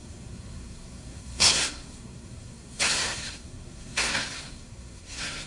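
Four sharp, forceful breaths, about a second and a quarter apart, each weaker than the last: rhythmic exhalations timed to the movements of a Tensegrity breathing pass.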